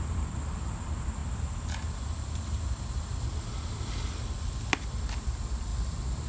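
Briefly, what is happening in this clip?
Outdoor background of a steady high insect buzz over a low rumble.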